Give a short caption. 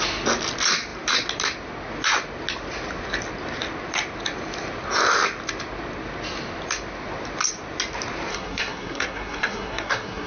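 Raw crab being eaten by hand: scattered small cracks and clicks of the shell being broken and pulled apart, with chewing and sucking at the meat.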